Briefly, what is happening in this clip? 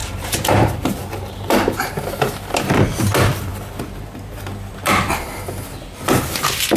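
Plastic van interior trim being worked off by hand: about ten irregular clunks and sharp clicks as trim clips pop out and panels knock against the body.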